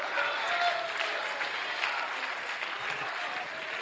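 Church congregation applauding, with scattered voices calling out over the clapping.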